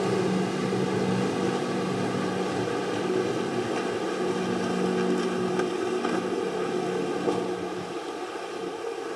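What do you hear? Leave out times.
Motorboat engines running at speed, a steady drone with wind buffeting the microphone.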